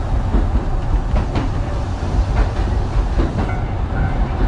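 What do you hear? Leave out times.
Kintetsu 1010-series electric train running along the line, heard from inside the train: a steady low rumble of wheels on rail with many sharp clicks from rail joints.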